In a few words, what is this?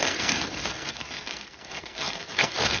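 tissue paper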